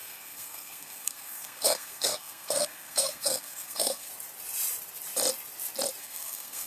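Piglets grunting: a run of about eight short grunts that begins about one and a half seconds in.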